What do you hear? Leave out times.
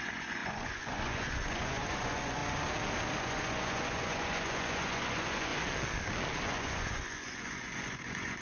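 Ryobi 43 cc two-stroke chainsaw running at idle.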